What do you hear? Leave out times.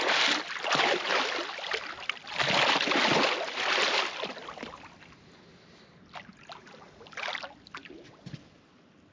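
Large wels catfish thrashing at the water surface on the line, throwing up irregular bursts of splashing.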